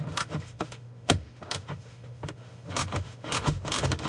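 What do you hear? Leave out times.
Metal tools and parts clinking and rattling in irregular bursts as someone works by hand in a utility vehicle's engine bay, over a steady low hum.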